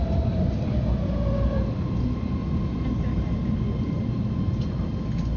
West Oakland Bart station /subway/ - ride through a tube towards San Francisco
approaching West Oakland Bart /subway/ station and a ride through a tube under the SF Bay towards The San Francisco
Oakland, CA, USA, 20 November 2010